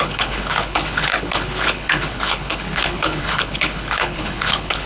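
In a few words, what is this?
playing cards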